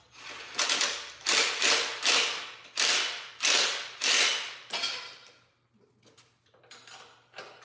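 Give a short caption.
Hand ratchet wrench worked back and forth on a bolt, each swing giving a short burst of clicks.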